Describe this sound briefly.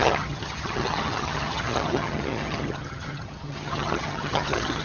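Small waves lapping at the water's edge, with wind on the microphone.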